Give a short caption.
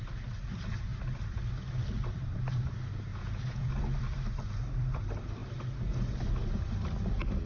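Loud, steady wind buffeting the camera microphone, with water rushing and splashing along the hulls of a Nacra 500 beach catamaran under sail.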